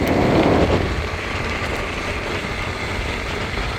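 Electric skateboard rolling along an asphalt path: a steady rumble of the wheels on the pavement mixed with wind rushing over the phone's microphone. The sound swells briefly in the first second.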